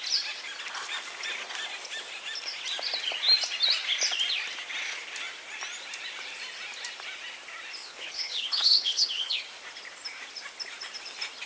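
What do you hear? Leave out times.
Wild birds calling and chirping in the background, in repeated bursts of quick chirps.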